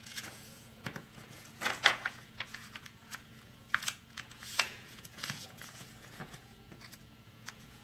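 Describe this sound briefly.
A sheet of printer paper being folded and creased by hand on a tabletop: irregular rustling and crinkling with sharp taps and swishes as the fingers press and run along the folds, louder in a few short bursts.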